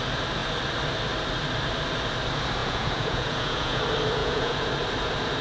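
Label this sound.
glider airflow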